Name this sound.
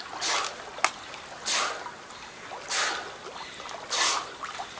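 breathing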